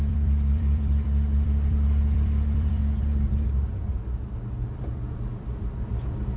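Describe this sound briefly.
1969 Chevrolet C10 pickup's engine and drivetrain heard from inside the cab while driving.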